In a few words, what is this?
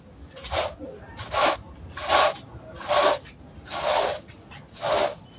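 rake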